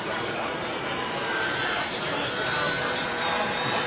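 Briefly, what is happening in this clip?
Distant RC model airplane's motor: a thin, high, steady whine whose pitch drifts slightly up and down.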